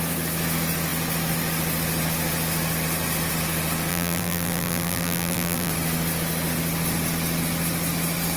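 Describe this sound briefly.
Large band sawmill running steadily, its blade cutting lengthwise through a dry tamarind log: a constant hum under a hissing cutting noise.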